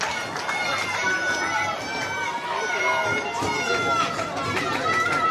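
Spectators chattering in a football stand, many overlapping voices including high-pitched children's voices.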